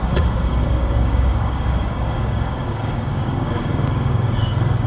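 A single sharp computer-mouse click about half a second in, over a steady low rumble.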